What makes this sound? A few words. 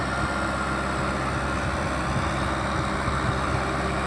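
tractor engine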